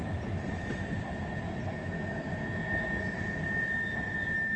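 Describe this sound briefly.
Freight train cars rolling past with a steady, loud noise of steel wheels on rail.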